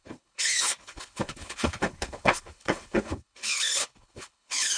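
Cordless drill driving screws into timber in three short whirring bursts, with wooden knocks from the frame pieces being handled between them.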